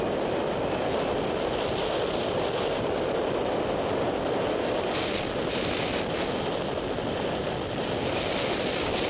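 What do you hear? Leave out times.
Steady rush of wind over the microphone of a paraglider in flight.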